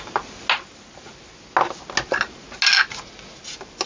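Small brass fittings of a homemade Heron-type steam engine clinking and knocking as they are handled and set down on a wooden bench: a handful of sharp separate clicks, with a short rattling cluster a little before three seconds in.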